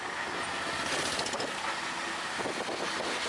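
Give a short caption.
Auto-rickshaw running along a street, its small engine droning steadily with road and traffic noise, heard from inside the open passenger cab.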